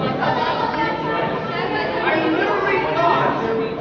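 Indistinct chatter of many people talking at once in a large auditorium, with no single voice clear.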